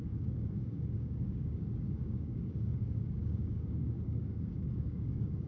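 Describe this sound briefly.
Boeing 737-800's CFM56-7B jet engines running at climb power just after takeoff, heard inside the cabin as a loud, steady low rumble.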